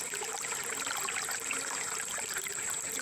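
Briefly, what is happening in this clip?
Aquarium air stone bubbling: a steady stream of small pops and water trickling as the bubbles break at the surface.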